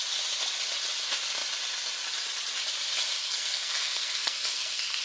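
Sliced beef frying in oil in a smoking-hot steel wok: a loud, steady sizzle, with faint clicks of the utensil stirring the meat.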